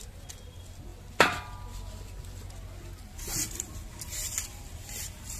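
Red onion being sliced against a rusty upright fixed blade: one sharp knock about one and a half seconds in, then several short, crisp cutting strokes in the second half.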